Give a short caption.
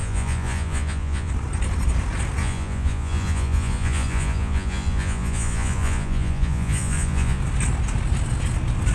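Loaded double-stack container wagons of a freight train rolling past on the rails.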